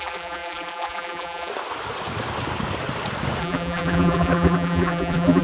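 Running water, a steady rushing noise that grows fuller and louder about two seconds in, with a steady high-pitched tone above it.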